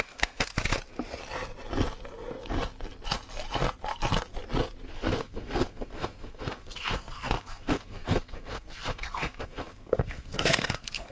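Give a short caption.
Teeth biting and crunching refrozen foam ice: a dense run of crisp crackles and scrapes.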